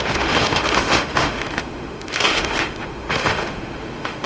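Plastic packaging crinkling and rustling as a replacement laptop keyboard is unwrapped, busiest in the first couple of seconds with a few sharper crackles later, then tailing off.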